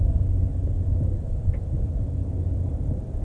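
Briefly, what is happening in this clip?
Steady low rumble of wind on the camera microphone, with a low steady hum from the jon boat's bow-mounted electric trolling motor.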